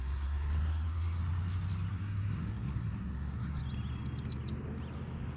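Low engine hum of a passing motor vehicle, swelling and then slowly fading, with small birds chirping in the second half.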